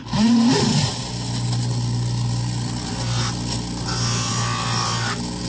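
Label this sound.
bench grinder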